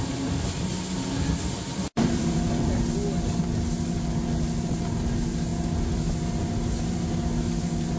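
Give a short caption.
Outboard motor running steadily as a boat travels, with the rush of wind and water.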